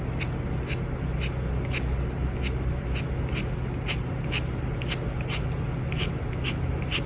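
Short scratchy drawing strokes on cold-press watercolour paper, about two a second, over a steady low hum.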